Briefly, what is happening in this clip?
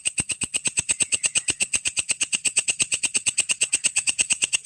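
Walang kecek (belalang kerik) insect calling.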